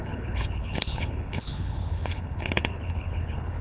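A low steady hum with a few scattered light clicks and rustles, like handling noise; the router spindle is not running.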